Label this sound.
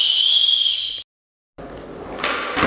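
whistle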